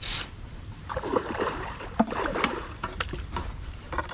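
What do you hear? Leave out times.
Water splashing and sloshing in irregular bursts as a hooked brown trout is drawn in and netted, over a low steady rumble, with a few sharp clicks.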